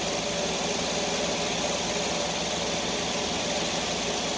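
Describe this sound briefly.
Sawmill engine running steadily at an even speed.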